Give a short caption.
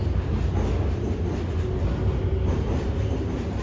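MTR Kwun Tong Line C-train pulling out of the platform and picking up speed.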